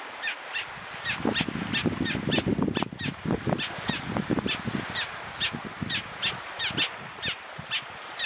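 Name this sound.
bird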